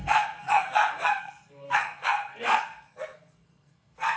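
A dog barking: two quick runs of sharp barks, then two single barks, the last near the end, with a dull thump at the very start.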